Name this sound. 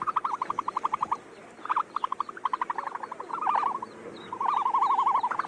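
animal calls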